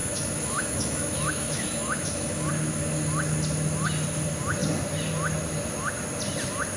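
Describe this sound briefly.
Tropical forest ambience.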